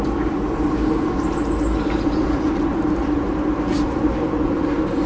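A steady engine-like hum runs without a break, a low drone held at one pitch over a deep rumble.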